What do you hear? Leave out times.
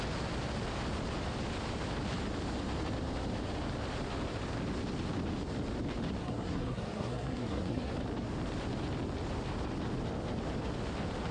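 Dodge Challenger widebody driving at road speed: a steady rumble of engine, tyres and road, with wind buffeting the microphone.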